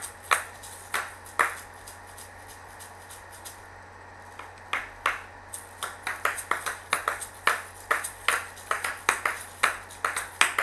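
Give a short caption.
Asalato (kashaka) shakers swung on their cord.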